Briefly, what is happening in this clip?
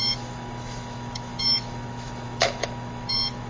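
Electromagnetic radiation meter's alarm beeping in short clusters of high-pitched pips, repeating a few times.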